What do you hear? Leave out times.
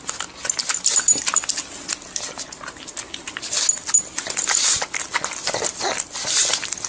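A pug snuffling and slurping as it eats from a spoon held to its face, in quick irregular bouts with some sharp clicks.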